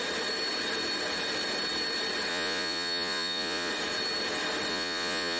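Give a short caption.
Metal lathe running while turning down a metal shaft.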